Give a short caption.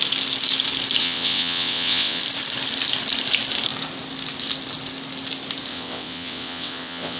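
Corn tortilla potato tacos deep-frying in hot vegetable oil in a skillet.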